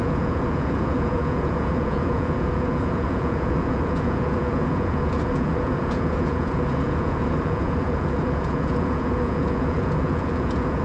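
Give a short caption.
Steady cabin noise inside an Airbus A319 in flight: the jet engines and rushing air, with a steady hum running through it.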